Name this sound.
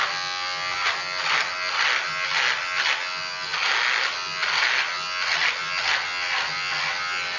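electric shaver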